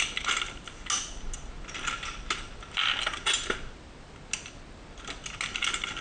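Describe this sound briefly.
Dillon SL900 progressive shotshell reloading press being cycled.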